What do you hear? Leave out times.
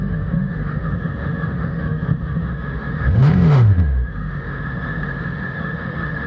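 Suzuki Hayabusa 1300 inline-four engine in a race car running steadily at low revs.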